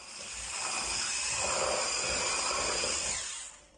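Electric hand mixer with twin wire beaters running in a bowl of cake batter, beating in freshly added flour. It gives a steady high motor whine, then winds down in pitch and stops a little before the end.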